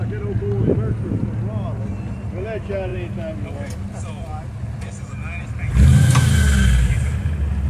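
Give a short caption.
A classic car engine idling with a steady low rumble.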